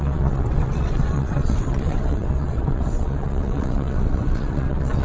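Car fitted with a Borla aftermarket exhaust cruising at a steady speed, heard from inside the cabin: a steady low rumble with no revving.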